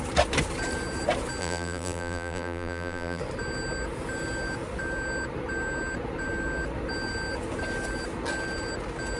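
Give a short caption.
A car in reverse gear.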